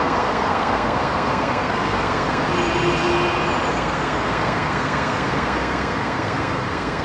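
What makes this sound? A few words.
traffic noise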